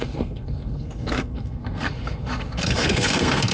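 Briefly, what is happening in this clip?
Tortilla chips being bitten and chewed.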